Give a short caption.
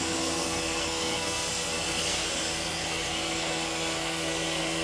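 Manual band-saw cutting machine for folded hand-towel logs running with a steady whirring hiss. A few steady tones shift in pitch now and then over the noise.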